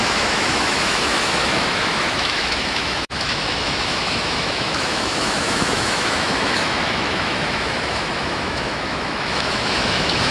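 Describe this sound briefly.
Ocean surf breaking and washing in around the wader, a steady rush.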